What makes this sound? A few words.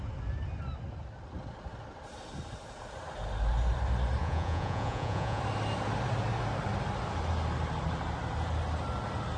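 diesel train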